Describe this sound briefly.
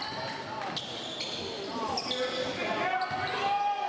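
A basketball bouncing on a hardwood gym floor amid overlapping voices of players and spectators calling out, all echoing in a large gymnasium.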